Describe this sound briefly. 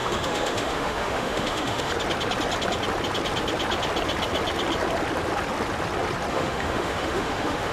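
Crested jay (cililin) giving bursts of rapid repeated high notes over a steady rush of flowing water.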